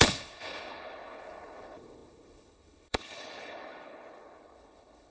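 Two sharp rifle shots from a modified SKS firing 7.62x39 steel-jacketed rounds, about three seconds apart. Each is followed by an echo that dies away over about two seconds.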